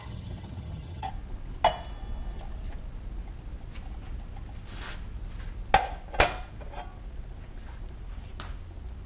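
Clinks and knocks of an aluminum cook pot being handled: a clink with a short metallic ring about one and a half seconds in, two louder knocks about five and a half seconds in, and a few lighter taps in between.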